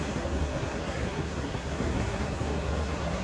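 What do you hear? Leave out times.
Steam-hauled passenger train running, heard from inside a carriage: a steady low rumble with the rattle of the coach.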